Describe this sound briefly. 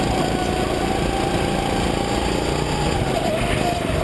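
Rental go-kart engine running at speed on track.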